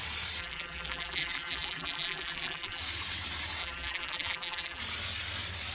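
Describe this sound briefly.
An air compressor engine running steadily under the hiss of a render spray gun blasting a lime spray coat onto a cob wall.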